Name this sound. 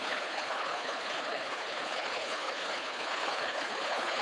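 ocean waves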